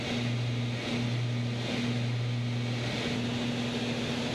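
Beechcraft Baron B55's twin piston engines and propellers droning steadily in cruise, heard inside the cabin, with the propellers just set back to 2,400 RPM. A low steady hum carries a higher tone that throbs at an even, slow rate.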